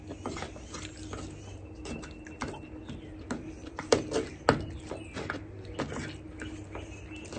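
Metal spoon scraping and clicking against the inside of a Dungeness crab's top shell, scooping out the crab fat and meat, with two sharper clicks a little past halfway.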